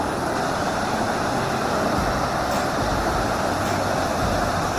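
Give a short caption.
Waterfall cascading down a rocky creek bed: a steady, even rush of falling water.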